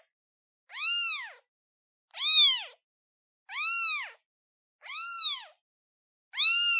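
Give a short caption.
One-day-old kitten meowing over and over, calling for its mother.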